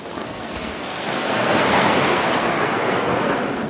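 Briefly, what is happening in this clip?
Surf washing onto a sandy beach, with wind on the microphone.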